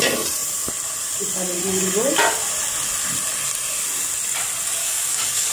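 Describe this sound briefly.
Shrimp, onion and ground spices frying in oil in a metal pot, a steady sizzle.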